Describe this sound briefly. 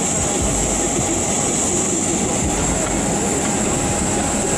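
Jet airliner engines running: a steady, loud roar with a high hiss and a faint steady whine underneath.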